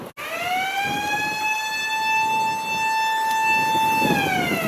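Blast warning siren sounded before a rock blast is fired: one long wail that rises in pitch over about a second, holds steady, then winds down near the end.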